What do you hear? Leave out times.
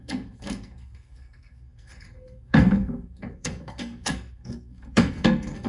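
Lock picking in the wafer lock of a Fire-Lite MS-9200UDLS fire alarm control panel: a run of small metallic clicks and scrapes as pick and tension wrench work the lock.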